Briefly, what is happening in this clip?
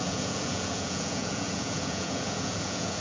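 FMWorld Ruilong Plus tracked rice combine harvester running steadily while harvesting rice: a dense, continuous mechanical din of engine and threshing machinery.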